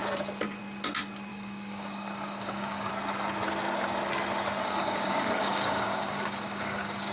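A Heljan OO gauge Class 52 model diesel locomotive running on test track at about 30% power, very quiet: a faint whir from its gearing and driveline, swelling a little midway over a low steady hum. A few sharp clicks come about a half to one seconds in.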